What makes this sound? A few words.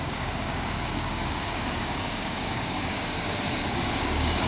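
bus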